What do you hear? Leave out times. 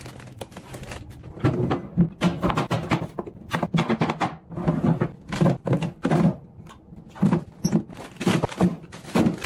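Plastic and foil freezer bags being handled, a crinkling rustle that comes and goes.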